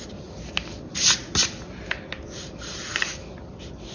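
Wooden pencil sketching on drawing paper: a few short, faint scratching strokes, the loudest about one and a half seconds in.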